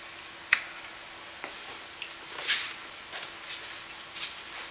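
Small clicks and light scraping of a plastic multi-pin connector and a metal pin tool being handled, with one sharp click about three-quarters of a second in and fainter ticks after it. A faint steady high-pitched whine runs underneath.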